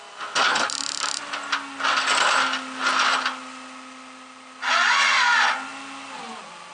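Rollback tow truck running with a steady hum that drops in pitch about six and a half seconds in. Over it come several bursts of clanks and rattles as the winch cable and hook are handled on the bed, and a louder rushing noise for about a second around the middle.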